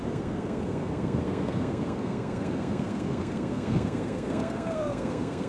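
Big ocean waves breaking: a steady rush of surf, with wind buffeting the microphone.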